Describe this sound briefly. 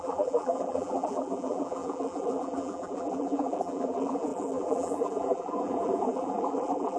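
HO-scale model train running along the track.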